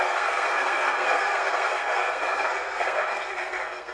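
Audience laughing and applauding, the applause fading away near the end.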